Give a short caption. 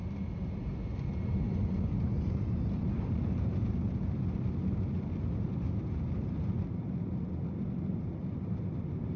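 Cabin sound of an Airbus A321's two CFM56 turbofans at takeoff power.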